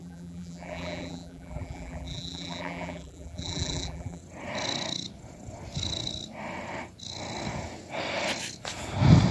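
Domestic cat purring close to the microphone while being stroked, in a steady rhythm of about one swell per second as it breathes in and out. A louder, dull bump comes near the end.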